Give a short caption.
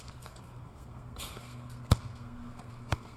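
Basketball bouncing on a hard outdoor court: several sharp bounces at uneven intervals.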